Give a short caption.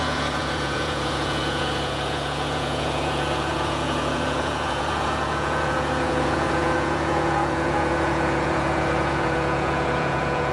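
A heavy diesel engine runs steadily with a low, even hum.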